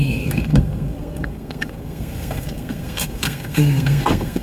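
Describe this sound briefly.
Scattered clicks and knocks of handling inside a car just parked in a garage.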